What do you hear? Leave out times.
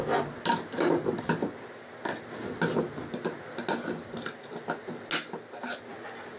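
Scattered clicks and taps of a steel punch and small metal parts against the plastic receiver halves of a Crosman 760 air rifle and the table top, as the trigger and safety parts are worked loose.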